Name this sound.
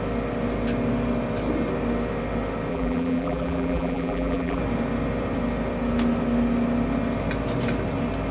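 boat engine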